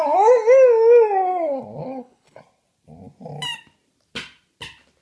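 A pet dog giving one long, wavering howl-like whine of about two seconds, followed by a few shorter, quieter whimpers and two brief sharp sounds near the end.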